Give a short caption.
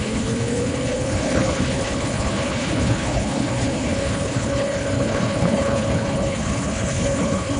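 Street sweeper truck at work, with its engine and sweeping gear running in a steady mechanical drone as the side broom brushes milled asphalt.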